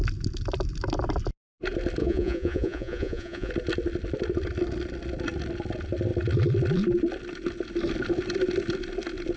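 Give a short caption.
Muffled underwater sound picked up by a camera filming a reef: low rushing water noise with scattered clicks and crackles.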